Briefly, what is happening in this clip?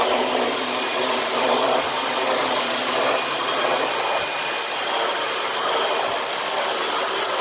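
Dyson DC18 Slim upright vacuum cleaner running steadily, with the brush roll engaged.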